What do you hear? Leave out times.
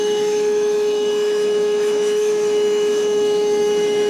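Milwaukee M18 cordless wet/dry vacuum running at full speed with a steady, loud, high-pitched motor whine while its nozzle sucks up metal shavings.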